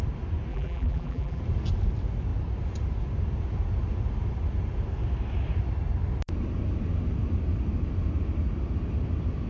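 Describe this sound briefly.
Steady low rumble of road and tyre noise heard inside a moving car's cabin.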